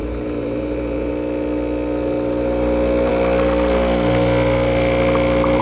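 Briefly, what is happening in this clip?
Breville Barista Touch espresso machine's vibratory pump humming as it pulls an espresso shot.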